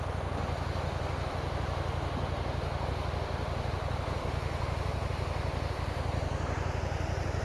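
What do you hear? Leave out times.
KTM 790 Adventure's parallel-twin engine running steadily at an even pace, with wind rushing over the microphone.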